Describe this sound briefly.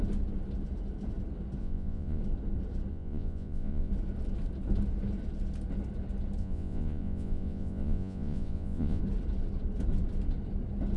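Interior running noise of a KiHa 182-500 series diesel railcar at about 75–85 km/h, heard from a passenger seat: a steady low rumble of wheels on rail with a constant hum, and a few light clicks. The train is coasting downhill, so its DML30HSJ twelve-cylinder diesel engine is not pulling.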